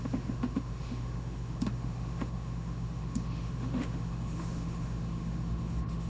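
A few faint, scattered clicks and taps of a computer mouse and keyboard as a number is typed into a field, over a steady low hum.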